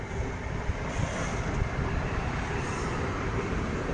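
NSW TrainLink Xplorer diesel railcar set pulling into the platform close by, a steady noise of diesel engine and wheels on the rails as the cars roll past.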